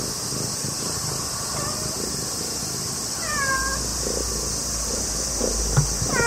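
A cat meowing several times in short calls whose pitch curves, the clearest ones near the middle and at the end. A single soft knock comes just before the last meow.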